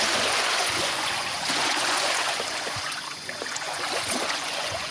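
Steady rush and splash of water along a sailboat's hull as it sails, with a few faint knocks.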